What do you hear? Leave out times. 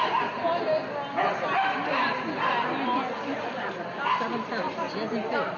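A dog barking and yipping in short bursts as it runs an agility course, mixed with a handler's called commands and chatter.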